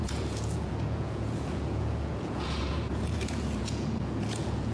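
Steady low mechanical hum of the cutting room, with scattered light clicks and taps as a butcher works a knife through a beef loin on a cutting table.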